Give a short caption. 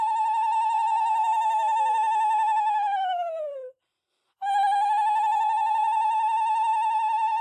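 Bengali ululation (uludhwani).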